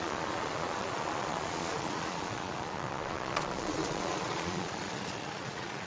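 Steady road traffic on a city street: cars and a truck passing as an even rushing noise, with one sharp click about three and a half seconds in.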